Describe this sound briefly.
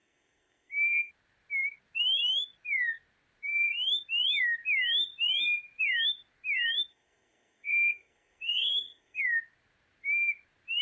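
Orange-backed troupial (João-pinto) singing.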